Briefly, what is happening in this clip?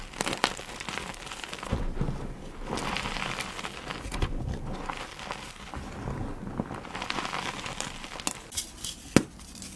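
Blocks of gym chalk crunching and crumbling, with crinkling, tearing and sharp cracks.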